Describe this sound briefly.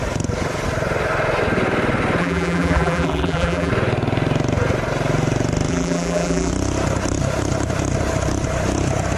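Mini bike's small engine running steadily as the bike is ridden, heard through a GoPro on the bike.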